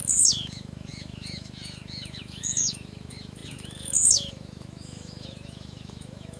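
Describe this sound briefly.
Small songbirds calling.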